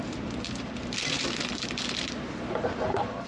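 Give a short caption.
Objects being handled on a tabletop.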